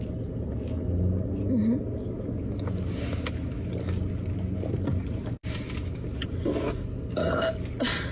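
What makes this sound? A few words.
burp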